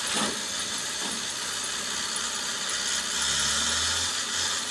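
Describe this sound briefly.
Diesel engines of a pick-and-carry crane and a road roller running steadily, with the crane pulling the roller on a cable.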